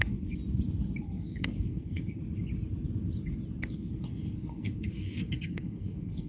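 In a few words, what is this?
watercock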